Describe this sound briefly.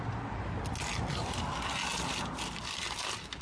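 Masking tape being peeled by hand off a car's rear wheel hub and painted brake backing plate, in short crackling, tearing rips.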